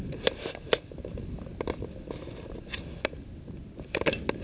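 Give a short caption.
Low wind rumble on the microphone.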